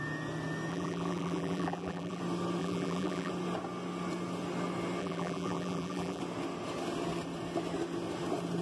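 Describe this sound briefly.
Electric kitchen mincing machine running with a steady motor hum.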